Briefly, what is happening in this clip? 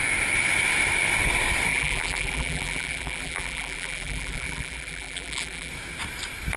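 Ocean surf breaking and washing over a camera at the water's edge.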